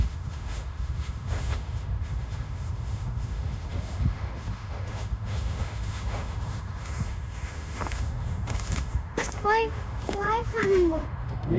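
Footsteps walking through grass over a steady low rumble, with scattered light clicks. A child's voice sounds briefly near the end.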